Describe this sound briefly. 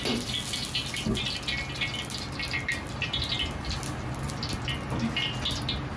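Running water in a kitchen, a steady rushing hiss with a few sharp knocks of cookware.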